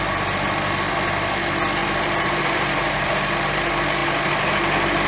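Lagun vertical milling machine running steadily, a 3/8-inch carbide end mill turning at about 600 rpm as it mills a small bracket held in a vise; a constant hum under an even cutting noise.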